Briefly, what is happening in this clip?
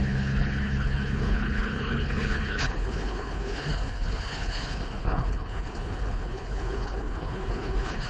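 A fishing boat's deck: a steady low engine drone with scattered rattles and knocks from the seine rope running out through a stern block.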